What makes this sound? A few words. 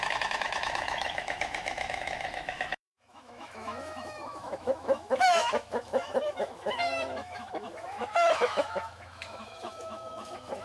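chicken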